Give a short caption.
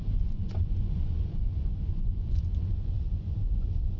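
Steady low rumble of a car driving on a wet road, heard from inside the cabin: engine and tyre noise, with a couple of faint clicks.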